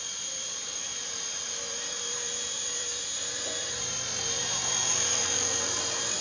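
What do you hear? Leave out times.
Blade Nano S2 micro RC helicopter in flight: a steady high-pitched whine from its electric motors and rotors.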